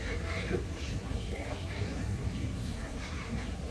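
Indistinct chatter of many people with children's voices among them, a crowd of overlapping high calls and talk with no words that stand out.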